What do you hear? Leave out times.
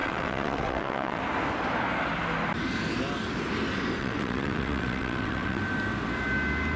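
Ambulance sirens sounding steadily over road traffic as ambulances drive on an emergency run.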